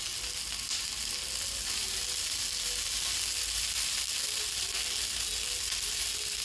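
Sausages sizzling in cooking oil on a hot flat grill pan: a steady high hiss with a few sharp clicks and pops.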